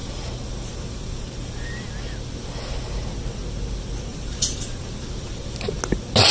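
A cat's claws scraping and gripping on a thin metal pole as it climbs, in one short burst of scratching near the end, with a single faint click a little earlier.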